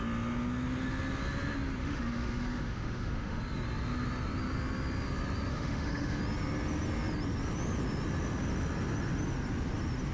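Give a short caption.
KTM RC 390's single-cylinder engine running at a steady cruise near 100 km/h.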